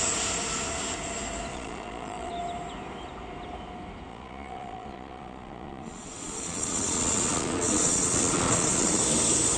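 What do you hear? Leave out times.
A locomotive-hauled red double-deck regional train pulling away.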